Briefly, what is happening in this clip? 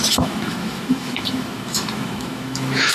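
Tarot cards being handled.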